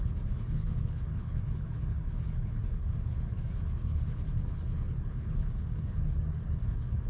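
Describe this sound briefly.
A steady low rumble of room noise is the loudest sound. Faintly under it, a green coloured pencil is shaded lightly across paper.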